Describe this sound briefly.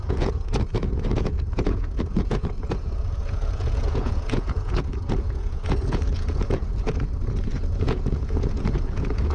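Mountain bike descending loose rocky trail: a continuous rattle and clatter of tyres and frame over stones, with many sharp knocks, under a heavy low rumble of wind on the bike-mounted camera's microphone.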